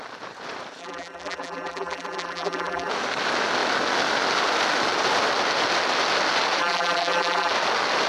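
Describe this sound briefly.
Dirt bike ridden over a gravel track, heard through a bike-mounted camera as a rushing noise of wind on the microphone and tyres on gravel, with no clear engine note.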